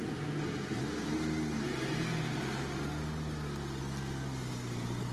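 Suzuki Samurai's engine revving under load as it crawls through deep mud. The revs rise and fall between one and two seconds in, then hold steady.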